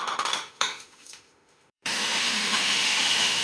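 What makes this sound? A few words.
blender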